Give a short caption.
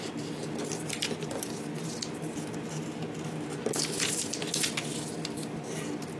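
Paper sheets being handled, folded and creased by hand on a cutting mat: scattered rustles, light creasing and small taps, busiest in two short spells, over a faint steady hum.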